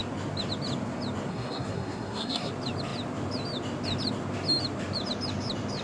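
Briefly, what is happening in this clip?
Young chicks peeping.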